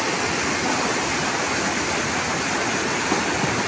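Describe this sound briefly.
Muddy floodwater rushing in a fast torrent over a road, a steady, unbroken rush of water.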